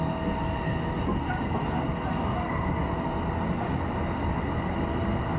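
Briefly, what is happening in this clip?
Running noise of a JR East electric commuter train at about 110 to 120 km/h, heard from inside the car: wheels on the rails making a steady rumble, with an even hum running through it.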